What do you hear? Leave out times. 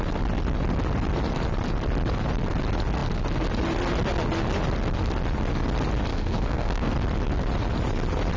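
Steady, loud wind noise on the microphone of a camera riding on a moving motorcycle, mixed with the rush of the ride at road speed.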